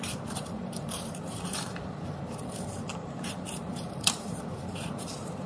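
Scissors snipping through bond paper in short, irregular cuts, with one sharper snip about three-quarters of the way through.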